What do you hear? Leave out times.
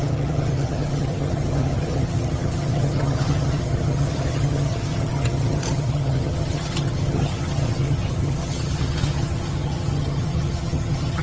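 Steady low drone of the ship's engine machinery.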